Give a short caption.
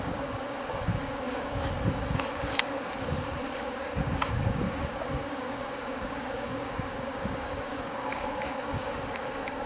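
Swarm of Japanese honeybees in flight: the steady, dense hum of thousands of wings as the colony leaves the hive.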